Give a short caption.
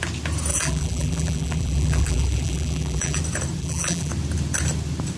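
Light metallic clinks as a Suntour 19-tooth sprocket is slid onto a bicycle coaster-brake hub and seated on its splines. There are about six sharp clinks.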